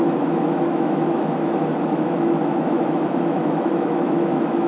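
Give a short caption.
Cooling fans of an SGI Onyx2 computer running steadily while it renders, a constant whirring rush with a low hum tone in it.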